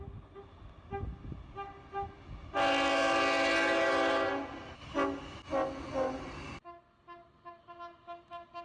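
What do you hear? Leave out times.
Train horns sounding in several short clips.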